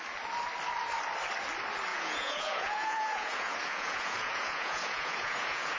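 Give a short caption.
Theatre audience applauding.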